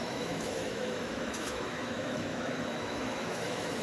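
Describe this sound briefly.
Dyson upright ball vacuum cleaner running on carpet: a steady motor whine and rush of suction as it is pushed along, with a few faint ticks.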